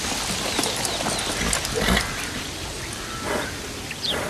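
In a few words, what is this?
horse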